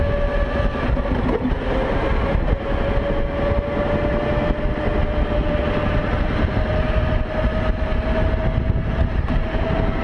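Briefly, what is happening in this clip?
Electric go-kart motor whining at speed, heard from on the kart.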